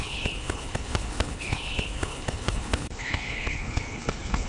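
A short, hissy, whisper-like sound played three times in a row, the last time lower in pitch, over a steady crackle of clicks and hiss. The caption presents it as a spirit voice repeating the name 'Davey' (an EVP).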